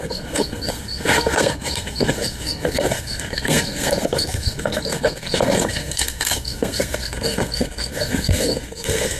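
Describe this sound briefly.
A cardboard shipping box being cut and pried open with a knife blade and fingers: the blade scrapes over the tape and cardboard, and the flaps rustle and tear in irregular bursts.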